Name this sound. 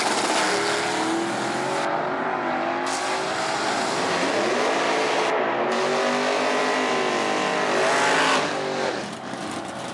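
drag racing car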